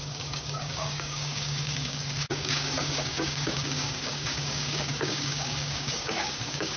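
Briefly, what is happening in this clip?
Cooked rice sizzling in hot oil in a nonstick frying pan while a wooden spatula stirs and turns it, tapping and scraping against the pan.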